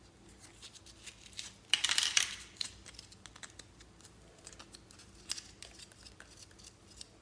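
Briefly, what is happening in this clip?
Hard plastic toy containers clicking and twisting open, and small slime toppings (beads, foam pieces) rattling out of them onto slime in a plastic tray.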